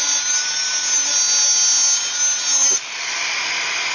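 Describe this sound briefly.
Handheld angle grinder grinding steel, the motor's pitch shifting as the disc is pressed into the work.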